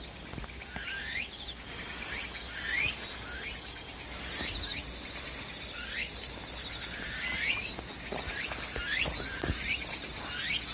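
Insects chirring in the grass and trees, a steady high-pitched trill that pulses rhythmically, with a short sweeping call repeated about every second and a half. A few soft knocks of footsteps come near the end.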